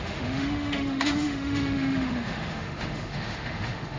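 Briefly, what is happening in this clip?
Steel wagons of a narrow-gauge oil palm plantation train rolling slowly past with a steady rumble and rattling clatter of wheels on rail.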